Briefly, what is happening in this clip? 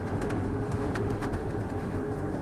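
Military patrol vehicle driving at low speed, heard from the open gunner's turret.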